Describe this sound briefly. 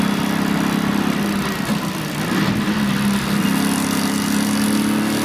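BMW E46 325ti Compact's 2.5-litre straight-six engine, heard from inside the cabin while driving hard on a wet track.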